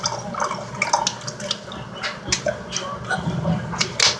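Water poured from a plastic water bottle into a glass jar holding a thick mixture, trickling and splashing in irregular drips. There is one sharp click about four seconds in.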